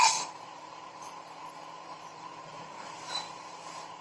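A sharp clatter at the very start, then a steady faint hiss and low hum from vegetables cooking in a covered pan on a gas stove, with one small knock about three seconds in.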